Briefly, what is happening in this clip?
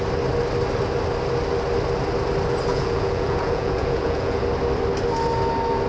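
Forklift reversing away from a loaded truck over a steady engine hum.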